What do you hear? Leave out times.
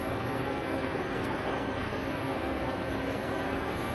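Steady mechanical hum and whir of running machine-shop equipment, with several steady tones in it.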